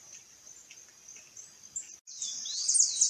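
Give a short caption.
Saffron finches chirping in quick runs of sharp, sweeping notes over a steady high-pitched insect drone.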